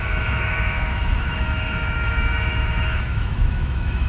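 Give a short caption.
Diesel freight locomotive's air horn sounding long blasts as it approaches a grade crossing.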